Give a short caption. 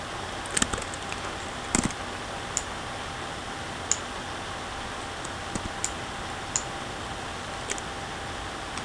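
Scattered computer mouse clicks and key presses, sharp and irregular, some in quick pairs, over a faint steady hum.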